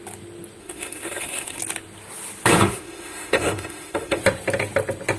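Hands squeezing wet okara (soybean pulp) in a nut-milk bag in an enamel colander, the bag and pulp rustling and crackling in quick irregular bursts, with one sharp knock about two and a half seconds in.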